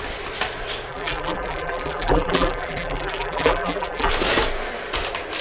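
A cardboard box of trading-card cello packs being handled and opened: rustling, scraping and crinkling of the box and the plastic-wrapped packs, with two sharper knocks about two and a half and nearly three and a half seconds in.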